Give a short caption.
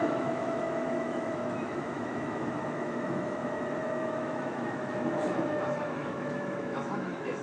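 Kintetsu 8800 series electric train under way, heard on board: steady whine from its field-phase-controlled DC traction motors and gearing over the rumble of wheels on rail.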